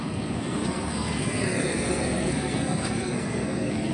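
Road traffic: cars driving past close by, a steady mix of engine and tyre noise.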